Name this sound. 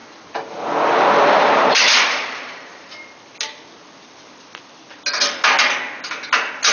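knocking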